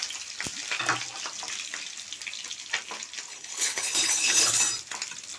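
Fish roe sacs frying in a little oil in an aluminium pan: a steady sizzle with scattered crackles and pops. The hiss swells louder for about a second midway through.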